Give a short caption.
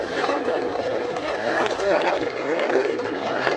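Mitsubishi F-2's single F110 turbofan on a low-power simulated flame-out approach, growing louder with a whine that rises and falls in pitch.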